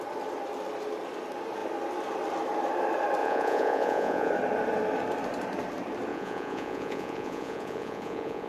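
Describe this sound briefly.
LGB G-scale model train with tank cars running past on brass track: a steady rolling hum of wheels and drive.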